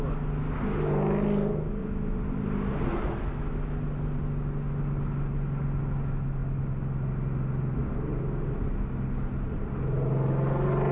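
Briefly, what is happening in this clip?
Ford Mustang's 5.0 V8 engine and exhaust droning steadily, heard from inside the cabin while cruising. The engine note rises briefly a few times as the car accelerates.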